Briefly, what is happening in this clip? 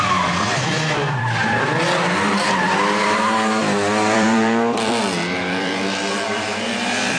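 Rally car engines revving hard, pitch climbing and dropping repeatedly through gear changes, with tyres squealing as the cars take the corner.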